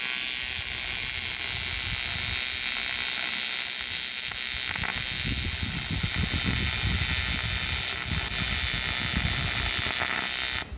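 TIG welding arc on the cast aluminum bellhousing of a 4L80E transmission: a loud, steady hiss with a faint buzz as the weld bead is laid, cutting off abruptly near the end when the arc is stopped.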